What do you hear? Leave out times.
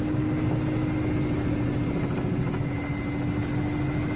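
A firefighting helicopter's turbine engine and rotor running steadily in flight, heard from aboard.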